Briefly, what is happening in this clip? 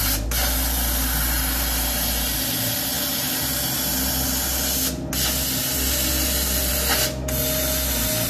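Air-assist jet hissing steadily at the nozzle of a CO2 laser cutter's head as it cuts plywood. The hiss briefly drops out several times.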